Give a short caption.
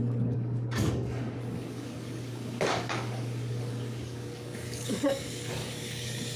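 Top-loading washing machine running with a steady hum and water noise, broken by three sharp knocks.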